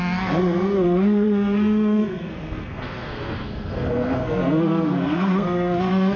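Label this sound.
dirt bike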